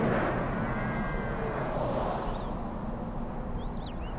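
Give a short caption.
Outdoor road ambience: vehicles passing, heard as two slow swells of road noise with a low engine hum.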